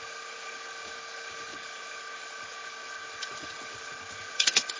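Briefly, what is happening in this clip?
Scattered knocks and clacks of metal strips and clamps being handled on a plywood workbench, over a steady electrical hum of several fixed tones.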